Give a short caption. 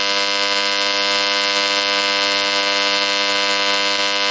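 AC TIG welding arc on aluminium: a few light metal clicks.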